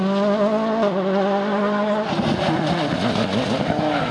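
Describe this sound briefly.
Ford Fiesta RS World Rally Cars' turbocharged four-cylinder engines revving hard, the pitch falling on braking and climbing again on acceleration through tight bends, several times over.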